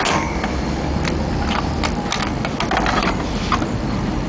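Small clicks and taps of a processor being seated in an LGA 775 socket and fingers handling the socket and board: a sharp double click right at the start, then about ten light, irregular ticks.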